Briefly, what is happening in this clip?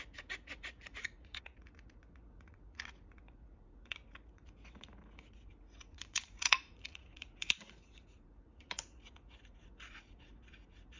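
A thin hobby blade scraping and scribing along the edge of a thin white styrene plastic model part.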